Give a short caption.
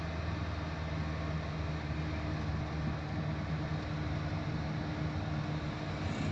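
Steady engine hum and road noise heard inside a moving car's cabin.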